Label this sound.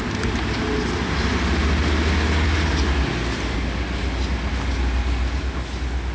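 engine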